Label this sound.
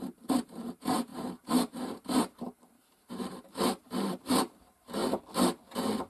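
hand saw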